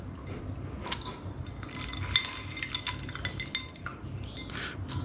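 Ice cubes clinking against each other and the sides of a small bowl of ice water as fingers fish out scallion curls, a run of light clinks with brief ringing, busiest in the middle.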